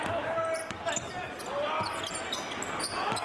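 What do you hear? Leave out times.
Live game sound in a gym: a basketball bouncing on the hardwood and sneakers squeaking as players run, over constant crowd voices and shouting in the hall.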